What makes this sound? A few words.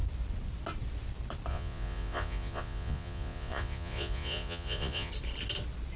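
kitten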